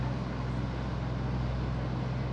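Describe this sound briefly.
Steady drone of an airplane passing overhead.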